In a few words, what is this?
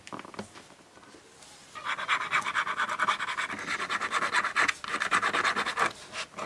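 metal scraping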